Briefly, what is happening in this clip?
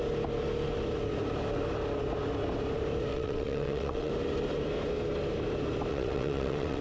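Suzuki V-Strom 650 XT's V-twin engine running at a steady cruising pace on a gravel track, its pitch shifting only slightly, over a constant low rush of wind and tyre noise.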